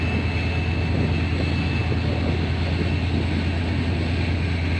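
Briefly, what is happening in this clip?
Diesel locomotive hauling a passenger train, its engine running steadily with a deep hum, heard from an open coach window together with the train's running noise.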